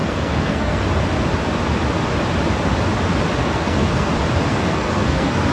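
Steady rush of a small waterfall cascading over rocks into a stream pool.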